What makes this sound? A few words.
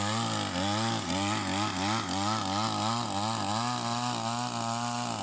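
chainsaw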